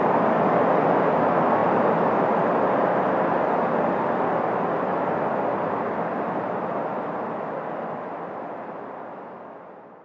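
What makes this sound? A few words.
pouring liquid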